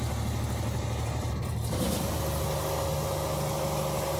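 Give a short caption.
Semi-truck's diesel engine running steadily, heard inside the cab while driving on the highway.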